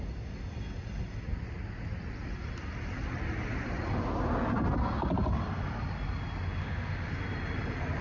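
Train rolling past over a steady low rumble. Its wheels clack over a rail joint in a quick cluster of knocks about five seconds in.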